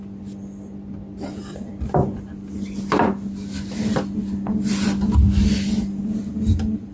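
Rubbing and scraping handling noises, with sharp knocks about two, three and five seconds in, over a steady low hum.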